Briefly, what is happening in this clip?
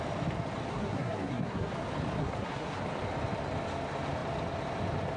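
International LoneStar semi-truck's Maxxforce diesel engine idling steadily, a low rumble with a steady whine on top.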